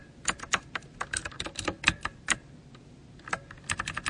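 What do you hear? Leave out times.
Typing on a computer keyboard.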